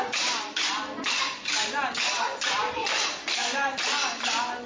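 Dance sticks struck together in a steady rhythm during a stick dance, about two sharp clacks a second, with voices calling out between the strikes.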